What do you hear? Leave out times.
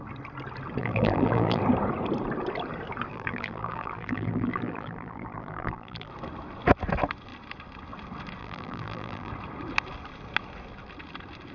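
Underwater sound through a camera housing.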